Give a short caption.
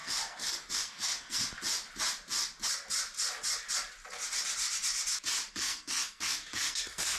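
Stiff brushes scrubbing dried lime-and-sand mortar off a stone floor in repeated scraping strokes, brushing it back to reveal the stones.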